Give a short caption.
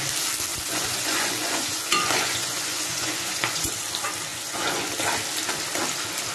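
Cut green beans sizzling in hot ghee in a kadai, with scattered pops and the scrape and tap of a spatula stirring them now and then.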